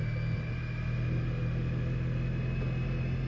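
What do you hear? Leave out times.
Motorcycle engine, on a Honda ST sport-touring bike, pulling away and accelerating, its tone rising in pitch again and again as it goes up through the gears, across several cut-together riding clips. In the later part, wind noise on the microphone takes over.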